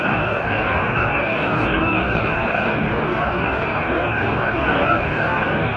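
Steady hubbub of many people talking at once in a crowded exhibition hall, with no single voice standing out.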